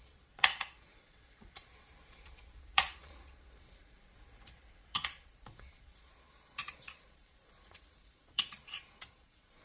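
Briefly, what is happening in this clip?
Metal kitchen tongs clicking and tapping against a glass baking dish as soaked bread slices are turned over in milk: a string of sharp, separate clicks at irregular intervals.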